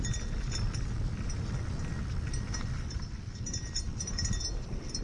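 Wind buffeting the microphone and mountain bike tyres rolling over a dirt road on a fast downhill run, with scattered clicks and rattles from the bike and gravel.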